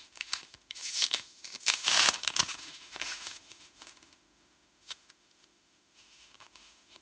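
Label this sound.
sticker packet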